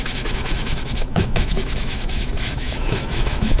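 Palms rubbing and pressing a cardstock card against the work mat in a quick run of short strokes, pressing the freshly glued layers together. Two brief squeaks come about one and a half seconds in.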